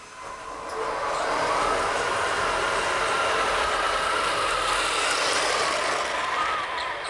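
A 1/16-scale RC M8E2 cargo tractor on Heng Long tank running gear driving over carpet: its electric drive motors and gearboxes whirr together with the rattle of the plastic tracks. The sound builds up over about the first second as it comes closer, then runs steadily.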